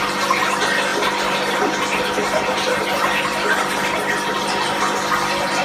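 Aquarium water trickling and bubbling steadily, with a constant hum underneath, as from the tank's running filter or pump.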